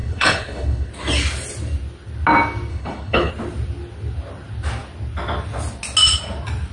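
Chopsticks and ceramic bowls clinking at a meal: a handful of separate sharp clinks, one ringing briefly, over a low steady hum.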